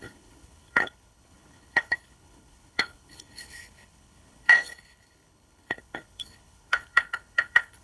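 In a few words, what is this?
fingernail tapping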